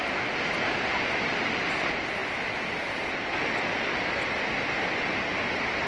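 Steady rushing of white water pouring down the Itaipu Dam's concrete spillway chute, dipping slightly for about a second midway.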